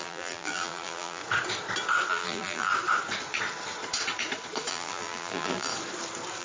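Steel spatula scraping and knocking irregularly against a kadhai as shredded boiled chicken is stir-fried in it.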